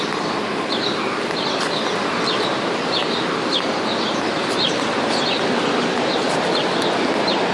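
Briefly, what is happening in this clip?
Many birds chirping in the park trees: short, high calls that each drop in pitch, repeated over and over, over a steady hum of city background noise.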